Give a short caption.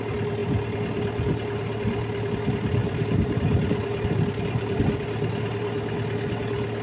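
Kubota DC70 Plus combine harvester running steadily under load while cutting and threshing rice: a constant engine and machinery drone with a steady hum.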